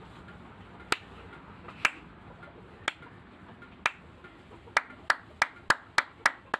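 One person's hand claps: slow single claps about a second apart, speeding up to about three a second for the last couple of seconds.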